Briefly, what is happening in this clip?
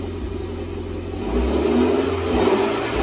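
Mitsubishi Lancer Evolution X's turbocharged four-cylinder engine running and revved in about five short throttle blips, breathing through an ETS test pipe in place of the stock catalytic front pipe, with the stock cat-back muffler still on. An exhaust leak hisses from the test pipe's open, unplugged sensor bung.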